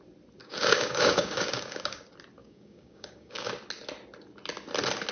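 Crinkling of a plastic snack bag of Cheetos Horneados Crunchy Flaming Hot, handled or rummaged in: a long rustle starting about half a second in, then two shorter ones.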